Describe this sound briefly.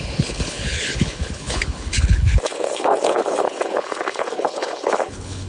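A small hand shovel and hands scooping and scraping loose sand out of a deep hole, in irregular strokes.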